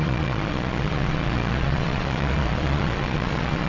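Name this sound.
rushing noise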